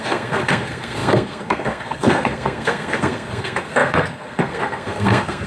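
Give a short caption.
Large kitchen knife chopping grilled pork on a wooden cutting board: irregular knocks of the blade striking the board.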